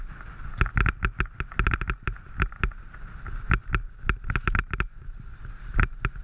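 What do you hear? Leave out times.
Mountain bike riding fast over a rough, stony dirt track.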